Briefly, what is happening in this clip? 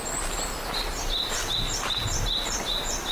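Footsteps crunching along a forest trail at a walking pace, with a small songbird singing a quick run of six or seven repeated high notes.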